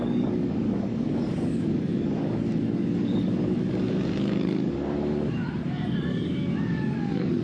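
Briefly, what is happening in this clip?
Kawasaki Z800's inline-four engine under way, pulling through the gears.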